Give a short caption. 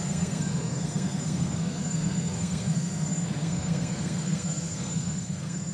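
Marine One, a Sikorsky VH-3D Sea King helicopter, running on the ground with its turbine engines going: a steady high whine over a constant low drone.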